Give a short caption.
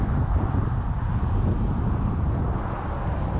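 Road traffic passing on a highway, cars going by one after another.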